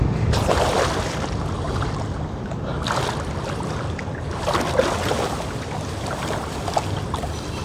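Pool water splashing and sloshing in several bursts as a person swims and wades through it, over a steady rumble of wind on the microphone; one sharp tap near the end.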